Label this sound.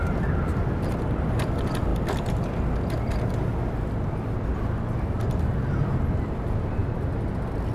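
bicycle bell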